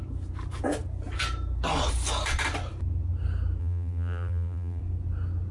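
A man breathing hard, with loud, breathy exhales and panting, out of breath from a hard set of hanging ab work. About two and a half seconds in this gives way to a steady low hum with softer puffs of breath about once a second.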